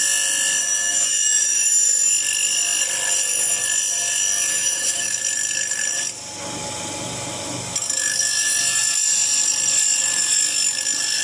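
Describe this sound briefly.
Bench grinder's abrasive wheel grinding an iron piece in repeated passes, a steady motor whine under the louder grinding.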